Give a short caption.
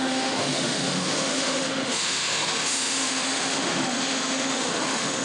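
Sawmill head rig running.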